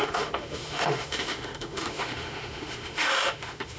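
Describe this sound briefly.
Plastic handling noise from a large plastic Razor Crest toy ship as it is lifted and tilted above its display stand: scattered light clicks and rubbing.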